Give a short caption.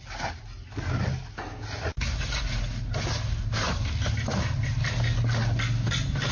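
Kitchenware being handled: metal utensils clinking and knocking against pots and bowls.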